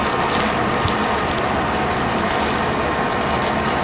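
Steady, loud hum and hiss of the space station module's ventilation fans and air circulation, with a few thin steady whine tones running through it.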